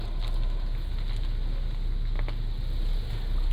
北寮漁港, Huxi Township - In the fishing port
In the fishing port